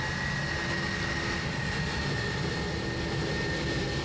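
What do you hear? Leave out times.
Twin turbofan engines of an Airbus A320-family jetliner taxiing at low thrust: a steady whine over a low rumble.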